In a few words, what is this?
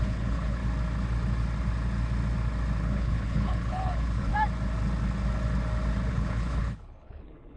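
engine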